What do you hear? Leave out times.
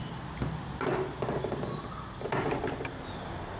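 Clicks and knocks of hand tools and a small battery pack being handled on a wooden tabletop as pliers are picked up and put to work on a cell terminal.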